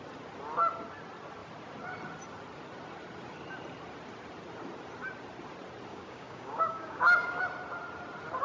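Geese honking: one call about half a second in, a few faint calls after it, then a run of loud, repeated honks from about six and a half seconds in.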